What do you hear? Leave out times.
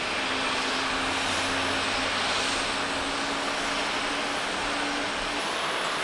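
Airbus A350 airliner jet engines running with a steady rushing noise and a high whine.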